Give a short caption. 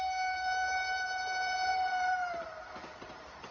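Vande Bharat Express trainset sounding two long horn blasts as it approaches at about 130 km/h.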